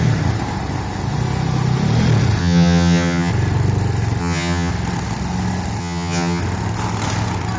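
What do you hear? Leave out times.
Small pit bike engines revving up and down, the pitch rising and falling with the throttle.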